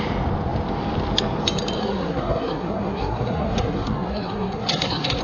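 Metal carabiners clinking and jangling on a climbing harness as a quickdraw is taken off the rack. There are a few sharp clinks about one to one and a half seconds in and again near the end, over a steady rumble of wind on the microphone.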